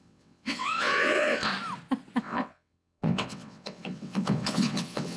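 People laughing: a high, wavering laugh, then after a brief break, choppy bursts of laughter with sharp clicks.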